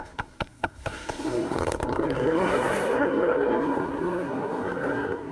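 Three supercharged V8 muscle cars, a Shelby GT500, a Challenger Hellcat Redeye and a Camaro ZL1, accelerating hard side by side in a drag race. Their engine notes come in loud about a second in and rise in pitch as they pull away.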